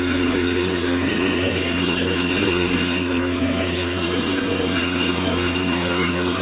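Motorboat engine rumbling steadily, holding one even pitch without revving.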